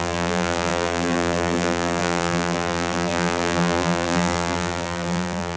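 Small sea waves washing against a rocky shore: a steady, even hiss of surf, with a faint steady low hum underneath.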